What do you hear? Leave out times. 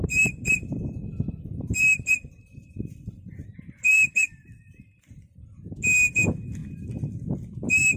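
A high, clear two-note whistle.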